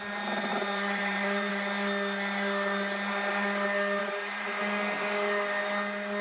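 Electric random orbital sander running steadily while sanding the boat's wooden cockpit: an even motor hum that stops abruptly near the end.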